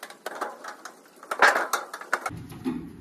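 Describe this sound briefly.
Screwdriver prying a plastic switch block out of an oven's enamelled sheet-metal panel.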